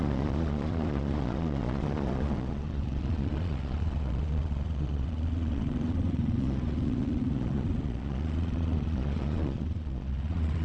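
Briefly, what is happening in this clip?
Suzuki 250 cc motorcycle engine running steadily under way, heard from on the bike with road noise.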